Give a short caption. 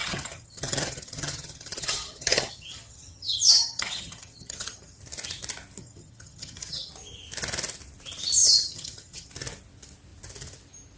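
Domestic canary bathing in a small water fountain: repeated short bursts of wing-fluttering and splashing water, at irregular intervals. Brief high call notes that fall in pitch are scattered among the splashes.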